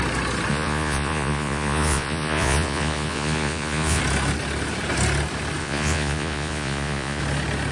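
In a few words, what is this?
tractor engine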